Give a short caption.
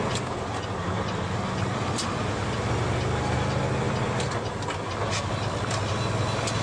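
Semi-truck's diesel engine running while the truck drives, heard inside the cab. Its low drone steps in pitch a few times, over road noise.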